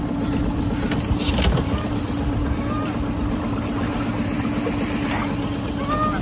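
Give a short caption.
A boat's outboard motor idling with a steady low hum.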